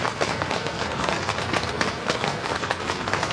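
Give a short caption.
Heavy rain pattering steadily and densely on a tent.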